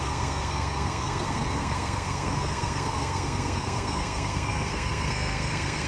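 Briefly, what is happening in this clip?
A boat's engine running steadily under a rush of water and wind, with no break.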